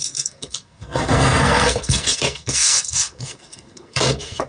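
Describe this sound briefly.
Stitching wheel rolled over cardstock to mark faux stitches along a card's edge: several scraping passes.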